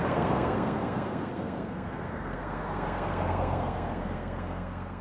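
Motor vehicle noise: a steady rushing sound that swells twice, with a low engine hum underneath.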